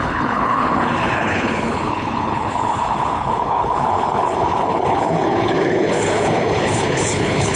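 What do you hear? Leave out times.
Trenitalia Alstom Minuetto regional train, two units coupled, running past close by on the track with steady rolling noise.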